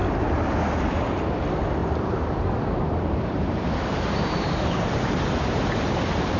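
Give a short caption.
Steady rushing water, an even, unbroken noise.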